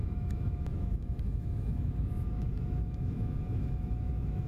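Cabin noise inside an Embraer E190 on approach to landing: the steady low rumble of its turbofan engines and the airflow past the fuselage, with a thin steady tone riding above it.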